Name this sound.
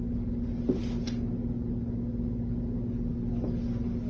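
hum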